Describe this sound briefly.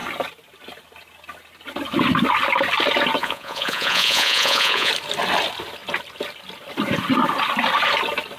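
Water being poured over a person bathing.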